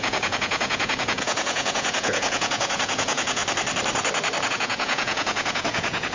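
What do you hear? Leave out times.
Spirit box sweeping through radio frequencies: a steady, rapid, evenly chopped static hiss.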